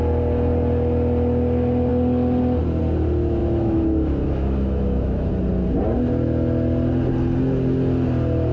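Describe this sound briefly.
HQ Holden race car's engine heard from onboard, running hard under racing load, its note climbing and dropping through gear changes.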